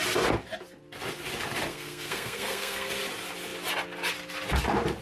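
Plastic packaging wrap rustling and crinkling as it is handled and pulled off a soundbar, with a polystyrene foam end cap being pulled away. Louder, sharper rustles about half a second in and near the end.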